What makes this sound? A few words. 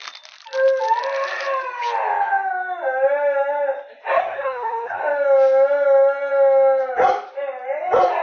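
dog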